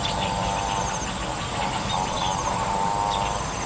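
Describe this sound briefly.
A chorus of field insects.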